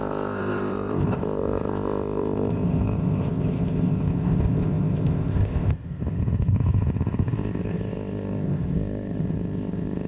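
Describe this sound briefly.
Yamaha XSR700's 689 cc parallel-twin engine through a Shark SRC 4 aftermarket exhaust, under way and accelerating through the gears: the pitch climbs and drops back at each upshift, several times.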